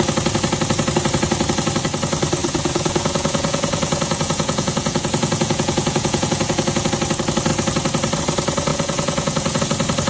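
Small spark-plug model engine running on compressed air, its rotary valve exhausting in a rapid, even beat with a light mechanical clatter, running steadily.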